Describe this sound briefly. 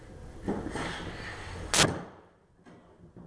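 Clicks and knocks of a tackle box being handled and its latch worked.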